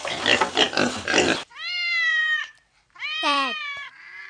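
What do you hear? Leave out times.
A run of short animal-sound clips, one after another.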